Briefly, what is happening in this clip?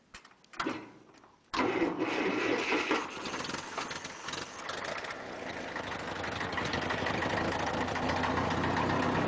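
A few clicks and knocks.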